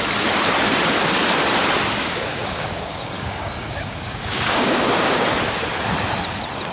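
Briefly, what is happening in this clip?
Small waves of the Gulf of Mexico washing onto the beach.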